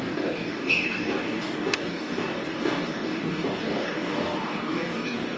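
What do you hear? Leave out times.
Steady murmur of many voices in a busy buffet dining room.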